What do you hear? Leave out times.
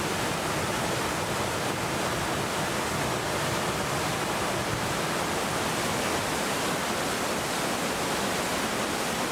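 Flash flood of muddy water pouring over a sandstone ledge and churning down the canyon channel.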